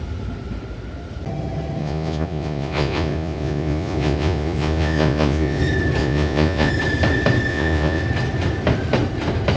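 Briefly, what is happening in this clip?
JR Kyushu 815 series electric train moving off along a station platform: its motor whine rises slowly in pitch as it gathers speed, over the rumble of its wheels.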